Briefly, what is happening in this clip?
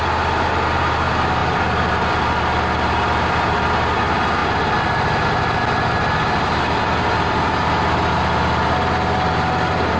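Wood-Mizer band sawmill running steadily: its engine hums low, under a steady higher whine from the running saw.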